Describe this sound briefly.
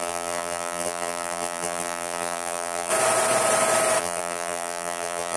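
Two vacuum cleaners running with a steady whine and rushing air, powering a brick-built Lego inline-four vacuum engine whose crankshaft spins as it runs.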